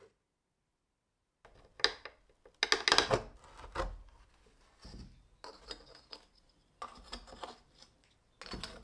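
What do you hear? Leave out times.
Old nails and wire pins being worked loose and pulled out of a wooden pinball playfield by hand.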